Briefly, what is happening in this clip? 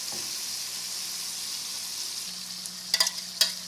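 Chicken pieces sizzling steadily in a hot pan as whisked yoghurt is poured over them.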